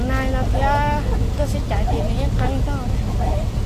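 Steady low rumble of a vehicle's engine and tyres on a wet road, heard inside the cabin while driving. A person's voice sounds over it in the first second or so and in snatches after.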